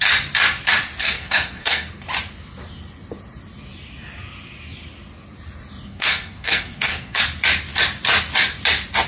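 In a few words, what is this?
clicking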